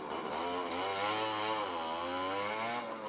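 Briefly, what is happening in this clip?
Hercules 125 military motorcycle two-stroke engines running and being revved, the pitch rising and falling repeatedly.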